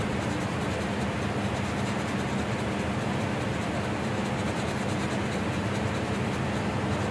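Colored pencil scratching back and forth on paper in quick, repeated shading strokes, over a faint steady hum.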